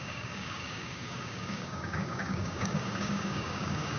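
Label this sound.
excavator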